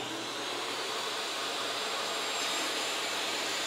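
Steady whir of a jobsite table saw running free with its shop-vac dust extraction on, the blade spinning but not yet cutting.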